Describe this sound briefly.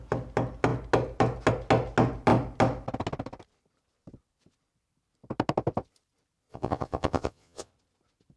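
Mallet striking a wood chisel to pare back the top edge of an old timber roof purlin.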